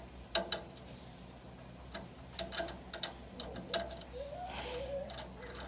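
Scattered metallic clicks and clinks of a hand wrench working the clamp bolt on a jeep's tie rod, the front-wheel toe being adjusted by hand, over a low steady hum. A brief rising whine sounds about four and a half seconds in.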